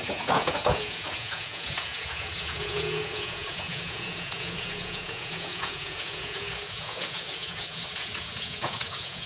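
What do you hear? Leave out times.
Milkfish fillets sizzling steadily in hot oil in a frying pan.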